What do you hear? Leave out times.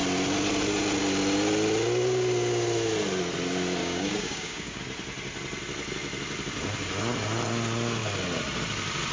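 Lancia Stratos rally car's engine blipped repeatedly at low speed. Each blip rises and falls in pitch, with a lumpy low-speed running note in between.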